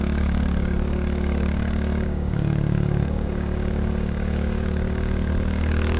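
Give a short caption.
Royal Enfield Classic 350's single-cylinder engine running on the move, with the revs rising and dropping several times as the bike pulls along.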